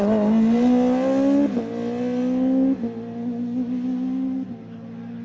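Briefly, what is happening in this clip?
Opel Kadett C Coupe rally car's engine revving hard under full acceleration.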